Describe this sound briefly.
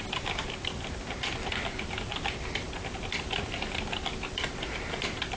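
Computer keyboard being typed on: a run of quick, irregularly spaced key clicks, over a steady background hiss.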